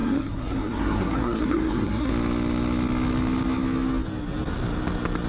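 KTM 500 EXC-F supermoto's single-cylinder four-stroke engine running steadily while riding, its note dropping and turning rougher about three and a half seconds in as the bike slows.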